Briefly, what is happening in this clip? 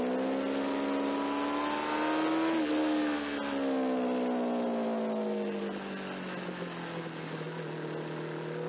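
Sport motorcycle engine heard from an onboard camera at track speed, its pitch climbing under hard acceleration and dropping back on braking and downshifts in repeated sweeps through the lap, with a steady rush of wind noise over it.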